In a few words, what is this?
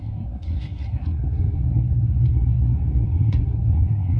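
vehicle engine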